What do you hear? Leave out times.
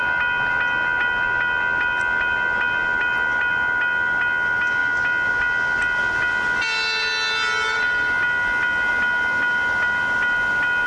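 Railroad grade-crossing warning bell ringing continuously while the crossing is active.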